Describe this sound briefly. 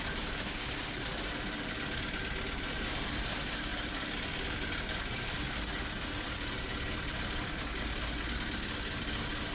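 A fishing boat's engine and deck machinery running steadily while line is hauled in.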